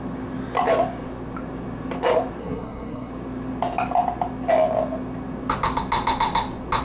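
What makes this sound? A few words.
spoon and can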